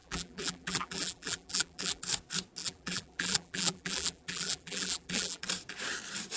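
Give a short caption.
Toothbrush bristles scrubbing a wet keyboard circuit board.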